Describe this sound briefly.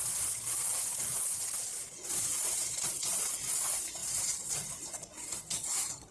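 Scissors snipping through bunches of pandan leaves: a quick, irregular run of crisp crunching cuts, with the rustle of the stiff leaves as they are handled.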